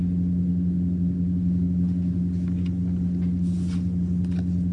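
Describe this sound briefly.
A steady low hum.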